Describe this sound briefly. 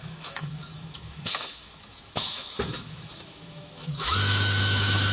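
Automatic armature winding machine for small 3- and 5-slot rotors: scattered clicks and clacks of the mechanism between winds.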